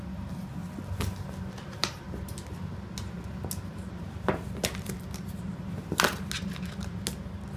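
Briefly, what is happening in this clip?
A cockatoo tossing and knocking a plastic lid and a plastic cup about on the floor.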